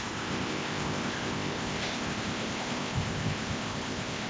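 Steady rush of a mountain creek's flowing water.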